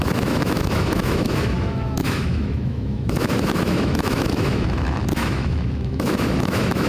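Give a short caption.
Professional fireworks display firing a dense barrage: rising shots and aerial shell bursts following one another with no gaps, their bangs and crackle overlapping into one continuous loud noise.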